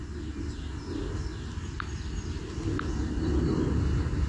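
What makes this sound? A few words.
background noise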